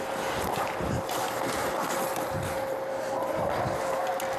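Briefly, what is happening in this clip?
Ice hockey play around the net: skate blades scraping the ice, with several sharp clacks of sticks and puck, over a steady hum.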